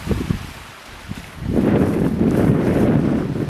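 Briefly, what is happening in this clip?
Wind buffeting a camcorder's built-in microphone in four strong gusts, a low rumbling roar over a steady hiss.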